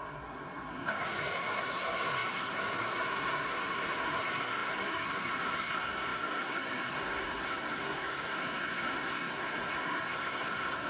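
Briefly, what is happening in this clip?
A few clicks.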